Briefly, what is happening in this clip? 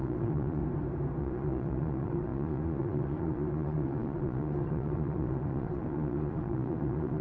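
Steady cabin drone of a jet airliner in flight: engine and rushing-air noise with a low, even hum, unchanging throughout.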